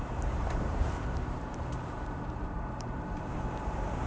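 Steady low rumble of wind and the boat's engine running under way, with a faint even hum and a few faint ticks from the canvas sail cover being handled.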